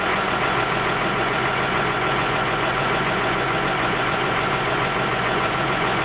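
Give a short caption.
Diesel farm tractor engine started, heard from inside the cab.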